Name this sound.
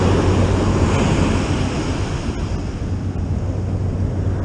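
ocean surf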